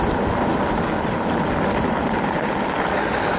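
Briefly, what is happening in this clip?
Mongoose Tyax mountain bike rolling along a rutted dirt track.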